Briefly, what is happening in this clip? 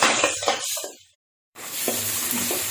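Chopped tomatoes and onions sizzling in oil in an aluminium kadai, stirred with a metal spoon that scrapes and knocks against the pan.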